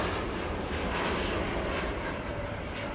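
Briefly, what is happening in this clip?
Jet airliner passing by: a heavy low rumble with a whining engine tone that grows louder.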